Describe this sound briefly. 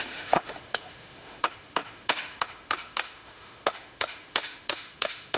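Hammer driving nails into wooden boards.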